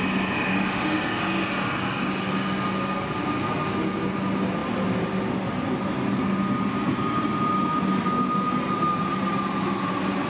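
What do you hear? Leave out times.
Comeng electric suburban train standing at the platform with a steady hum.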